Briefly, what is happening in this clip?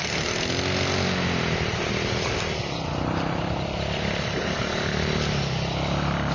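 Elstar Tank 250cc quad bike's engine revving up and down again and again as it is driven hard in tight turns.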